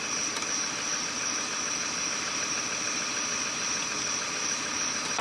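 Steady night chorus of crickets or other insects, holding a few unchanging high pitches over a low, even rumble. A sharp knock comes near the end.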